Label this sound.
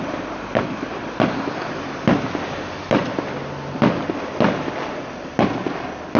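fireworks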